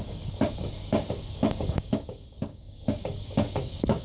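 Motorized furry toy weasel rattling and knocking irregularly, roughly two knocks a second, as it bumps against a plastic bag and the cat paws at it.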